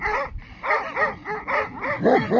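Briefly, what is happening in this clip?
A pack of large white dogs barking at a donkey they have surrounded.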